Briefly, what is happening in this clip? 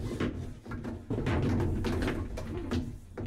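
Handling noise from washing machine hoses being pulled and fed behind a kitchen cabinet.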